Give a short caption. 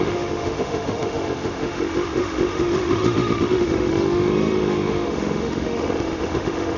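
Dirt bike engine starting.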